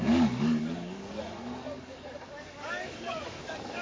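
Lamborghini sports car engine revving, its pitch rising and falling over the first second, then running more quietly as the car moves off. A man's voice near the end.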